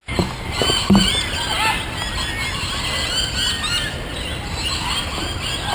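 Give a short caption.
Several birds calling and chirping at once, many short rising and falling notes overlapping.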